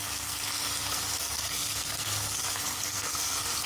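Momos shallow-frying in a little oil in a kadai, with a steady sizzle.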